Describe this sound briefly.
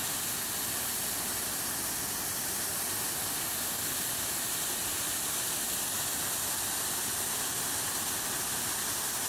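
Waterfall pouring onto rocks: the steady, unchanging rush of falling water.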